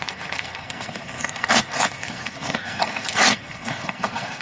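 Newspaper being crumpled and rustled by hand, with two sharp crinkling bursts about a second and a half apart and softer rustling between them.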